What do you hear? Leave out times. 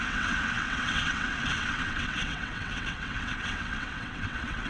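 A car driving along a road.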